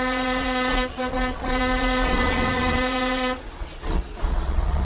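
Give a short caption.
Truck air horn sounding several blasts.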